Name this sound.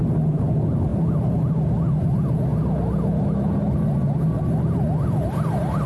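siren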